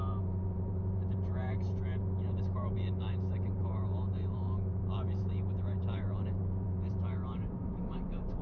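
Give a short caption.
Supercharged 6.2-litre LT4 V8 of a C7 Corvette Z06, built to about 1000 hp, heard from inside the cabin at light-throttle cruise as a steady low drone.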